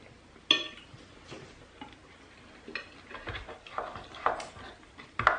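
Spoons and a serving ladle clinking and scraping against dishes and a glass soup bowl: one sharp ringing clink just under a second in, then a run of knocks and scrapes from about three seconds in as the ladle works in the bowl of beef-shank soup.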